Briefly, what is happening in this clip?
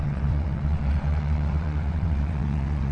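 Large mining haul truck's diesel engine running hard as the dump body tips out its load of rock.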